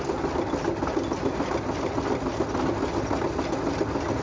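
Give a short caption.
Steam traction engine running under way, heard close up from its platform: a steady, even mechanical clatter with no break.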